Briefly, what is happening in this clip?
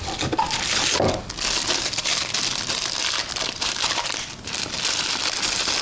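Thin protective wrapping crinkling and rustling as it is unwrapped from a small wireless microphone unit by hand.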